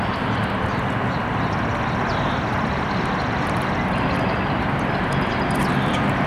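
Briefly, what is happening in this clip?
Outdoor ambience.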